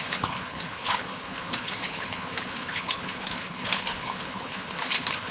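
Mussel shells clicking and clattering against each other and a wooden spatula as they are stirred in a frying pan: irregular sharp clacks over a steady hum.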